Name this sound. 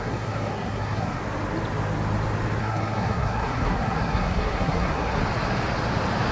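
traffic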